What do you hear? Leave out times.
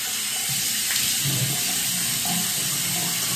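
Bathroom sink faucet running steadily into the basin while water is splashed onto the face by hand.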